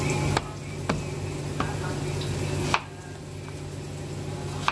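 Food sizzling as it fries in a pan, stirred with a utensil that clinks against the pan several times. The sizzle is louder for the first three seconds and drops after a knock, over a steady low hum.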